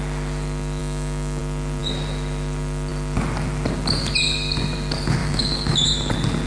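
Steady electrical mains hum throughout. From about halfway through, a basketball is dribbled on the wooden court, with the bounces coming as irregular thuds mixed with short high sneaker squeaks from the players cutting and defending.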